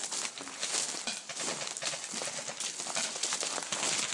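Hurried footsteps crunching through dry weeds and snow, with stiff stalks crackling and brushing past in a dense run of small clicks, and one sharper knock about a second in.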